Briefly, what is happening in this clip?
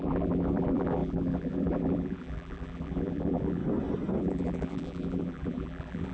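Riding a motorcycle: wind buffeting the microphone over the rumble of the engine and tyres on the road.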